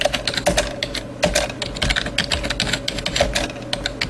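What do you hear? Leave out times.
Typing on a computer keyboard: runs of quick keystrokes with a few short pauses, over a faint steady hum.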